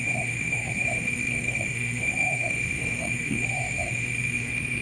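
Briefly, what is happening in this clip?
Insects droning steadily.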